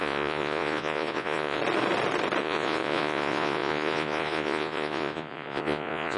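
Fireworks display going off: a dense, continuous crackle of many small rapid reports, which thins about five seconds in to a few separate sharp bangs.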